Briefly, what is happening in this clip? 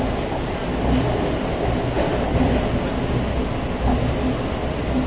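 Shanghai Metro Line 4 train running, heard from inside the passenger car: a steady low rumble with a few short knocks.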